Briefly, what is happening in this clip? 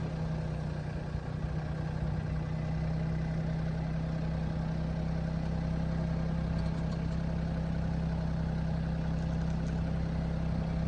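Compact tractor's engine running steadily close by.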